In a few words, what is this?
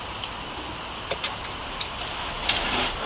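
handling noise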